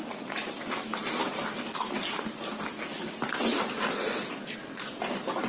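Close-up wet chewing and lip smacking of a man eating pork curry and rice by hand, with irregular sharp smacks and clicks.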